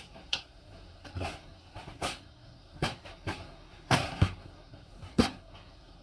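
Plastic wrapping and a snug drum bag rustling and crinkling in irregular bursts, with a few sharper scuffs, as a snare drum is tugged out of the bag.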